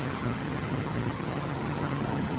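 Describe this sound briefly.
City street traffic: car and motor scooter engines running and passing at road speed.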